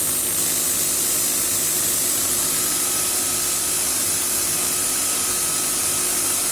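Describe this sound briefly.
CNC milling machine spindle running through a light facing cut of about half a millimetre.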